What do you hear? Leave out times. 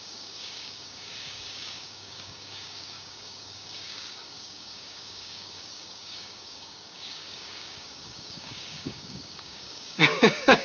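Steady hiss of water spraying up from a garden hose lying on the lawn.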